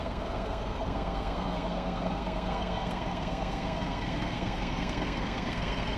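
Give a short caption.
Delivery lorry's diesel engine running with a steady low rumble, growing louder as the lorry is approached and passed close by.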